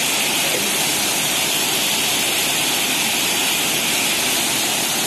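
Steady rush of a waterfall and its rapids, an even roar of falling water.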